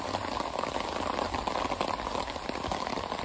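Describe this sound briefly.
Steady rain falling on a hammock tarp overhead, a dense, even patter of drops.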